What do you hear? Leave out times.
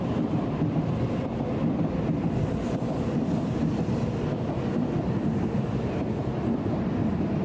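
Tokaido Shinkansen bullet train running through the station: a steady, dense rumble of wheels and running gear on the track.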